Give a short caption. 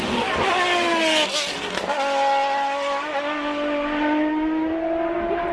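Sports prototype race car engine revving hard on a hill climb.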